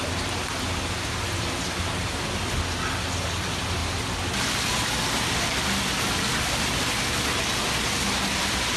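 Steady hiss of water, with a low rumble underneath. About four and a half seconds in it gets louder and brighter.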